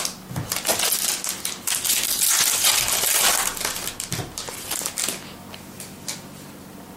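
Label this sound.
card pack wrapper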